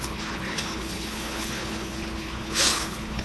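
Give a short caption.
Table knife scraping soft butter across toasted English muffins, a series of short scrapes with a few clicks of the knife against the plate and a plastic tub. A steady low hum runs underneath.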